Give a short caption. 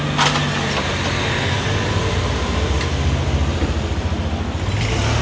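City street traffic: motor vehicle engines running with a steady low hum.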